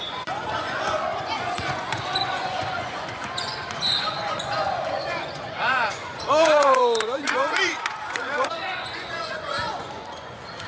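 Basketball game in a gym: a ball bouncing on the hardwood court, sneakers squeaking, and shouts and murmur from players and spectators, all echoing in the large hall.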